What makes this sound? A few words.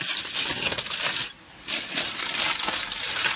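aluminium foil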